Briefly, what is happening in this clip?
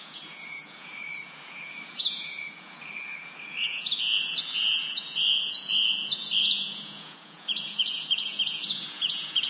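Birds chirping and trilling without pause: fast high-pitched trills overlaid with repeated short, downward-sweeping chirps.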